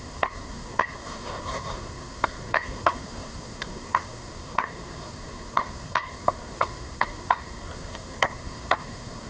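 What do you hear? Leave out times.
A large knife chopping on a round wooden board.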